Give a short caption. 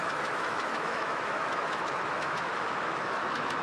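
O-gauge model trains rolling along the layout, their wheels ticking irregularly over the rail joints above a steady, noisy background.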